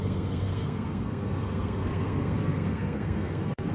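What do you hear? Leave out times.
SANY SY240 crawler excavator's diesel engine running steadily under load while the machine moves and swings.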